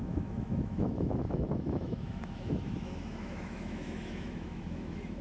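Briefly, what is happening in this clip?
Steady low engine rumble, with people talking intermittently in the background.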